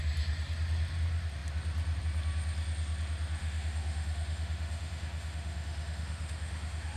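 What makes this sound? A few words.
locomotive horn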